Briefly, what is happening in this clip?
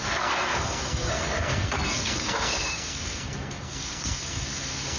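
CNC laser cutting machine cutting sheet steel: a steady hiss of the cutting jet at the nozzle, swelling into louder surges of hiss.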